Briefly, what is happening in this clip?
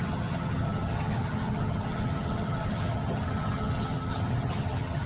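A steady low hum from a running motor, even throughout.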